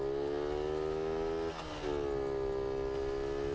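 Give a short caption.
1978 Honda Z50 Monkey's 49cc four-stroke single-cylinder engine revving under way, climbing in pitch.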